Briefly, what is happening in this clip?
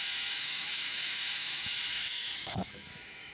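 Small LEGO motor and gear train whirring steadily as it winds a string onto an axle, reeling up a hanging coin.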